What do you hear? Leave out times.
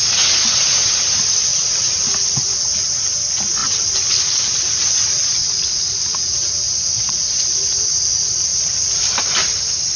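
Steady, high-pitched insect chorus with a few brief soft rustles scattered through it.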